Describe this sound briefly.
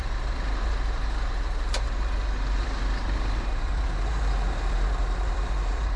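New Holland backhoe loader's diesel engine running steadily under work, heard from inside the cab as a loud, continuous low rumble, with a few faint sharp ticks here and there.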